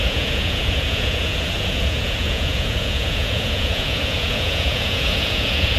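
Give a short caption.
Large waterfall: a steady rush of falling water with a low rumble underneath.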